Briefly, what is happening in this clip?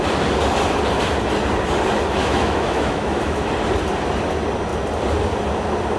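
New York City subway train running at speed on the D express, heard from inside the car: a steady roar of wheels and motors with occasional sharp knocks.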